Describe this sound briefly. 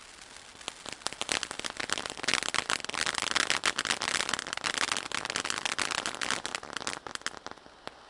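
Giant volcano fountain firework hissing steadily as it sprays sparks.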